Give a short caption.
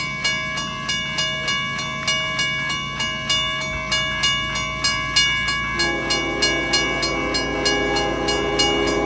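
Railroad crossing warning bell ringing in steady, regular strokes.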